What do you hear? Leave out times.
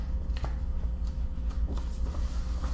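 Photographs and papers being handled and sorted through: scattered light paper rustles and small taps over a steady low hum.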